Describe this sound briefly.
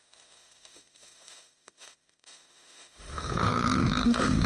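A person snoring.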